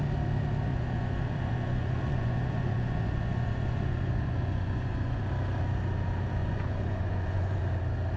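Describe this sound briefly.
Yamaha motorcycle engine running on the move.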